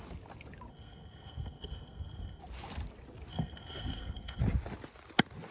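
Kayak paddle strokes, the blades dipping and splashing in shallow creek water over a low rumble. The strokes grow louder toward the end, with one sharp knock about five and a half seconds in.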